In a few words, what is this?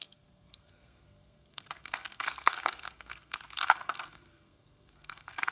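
soap cutting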